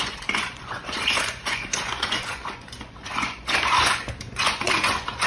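Toy kitchen utensils and dishes clattering and knocking together in irregular clicks as a child rummages through them.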